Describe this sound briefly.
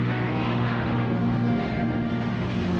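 P-51 Mustang's Merlin V-12 engine and propeller running at high power through aerobatic manoeuvres. The engine note shifts slowly in pitch.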